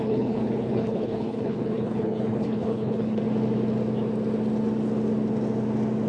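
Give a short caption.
A river barge's engine running with a steady drone.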